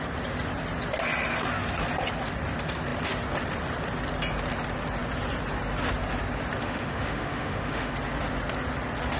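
Steady low machine hum with a few sharp clicks and knocks about one to two seconds in, from a handheld strapping tool and plastic strap being worked around a bale in a vertical clothes baler.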